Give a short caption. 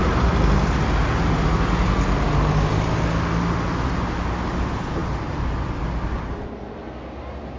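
Dense city street traffic: engines running and vehicles passing.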